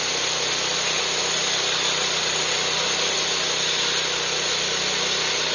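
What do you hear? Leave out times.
Homemade bandsaw sawmill running steadily, its small engine driving the band blade as the mill head saws along a log.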